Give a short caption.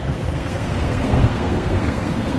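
Wind buffeting the microphone outdoors: an uneven low rumble that grows slightly louder.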